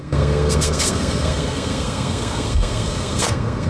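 A car engine running at idle, a steady low rumble, with a few light clicks about a second in and a sharp click near the end.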